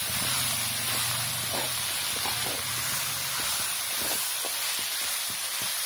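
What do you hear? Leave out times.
Oncom and greens sizzling as they are stir-fried in a pan, with a steady hiss.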